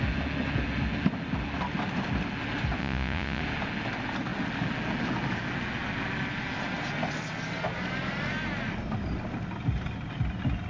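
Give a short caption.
Light dump truck's diesel engine running steadily under load as its hydraulic hoist tips the bed and soil and rock slide out of the back.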